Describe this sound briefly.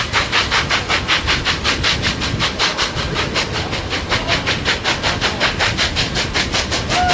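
Southern Pacific 4449, a GS-4 4-8-4 steam locomotive, working at speed with rapid, even exhaust beats (stack talk), heard from a car further back in the train.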